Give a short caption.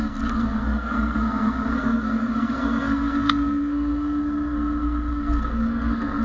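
BMW E30 race car's engine running hard under load, heard from inside the stripped cabin over road and wind noise.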